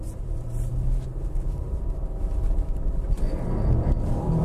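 A 2016 Jeep Cherokee's 3.2-litre V6 engine pulling under load as the SUV drives up a snow-covered slope, with a steady low engine note at first that rises in pitch from about three seconds in, over a constant low rumble.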